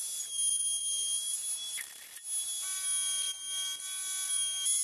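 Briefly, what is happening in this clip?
A small high-speed power tool cutting into a cracked African blackwood and resin vase.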